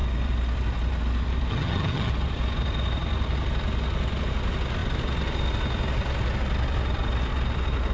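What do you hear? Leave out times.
Backhoe's diesel engine running as the machine drives along a lowbed trailer deck.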